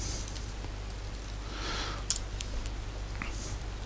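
A few scattered clicks of a computer keyboard and mouse, mostly between two and four seconds in, over a steady low hum.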